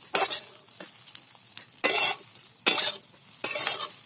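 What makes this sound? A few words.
spatula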